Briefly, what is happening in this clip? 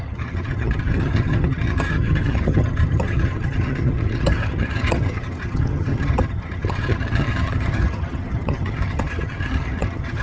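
Riding noise of a bicycle: a steady low rumble with scattered small clicks and rattles.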